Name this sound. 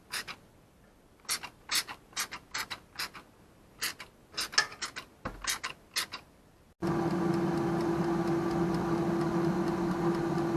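air fryer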